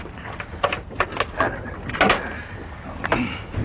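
Scattered knocks and light metallic rattles on a small boat's fiberglass deck as fishing gear is handled and feet shift about, over a steady low rumble.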